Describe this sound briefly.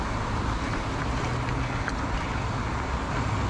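Steady road traffic noise with a heavy low rumble.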